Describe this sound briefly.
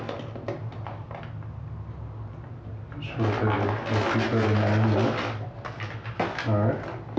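Cardboard boxes and packing paper being handled: a run of light knocks and scrapes of cardboard.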